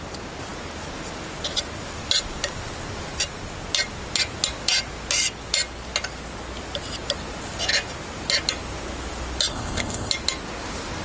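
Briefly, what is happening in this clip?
Garlic slices sizzling in oil on a steel griddle plate over a wood fire, a steady hiss.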